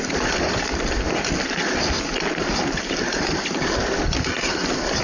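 Mountain bike riding along a dirt singletrack: a steady rumble of the tyres on the ground, with irregular clicks and rattles from the bike over the bumps.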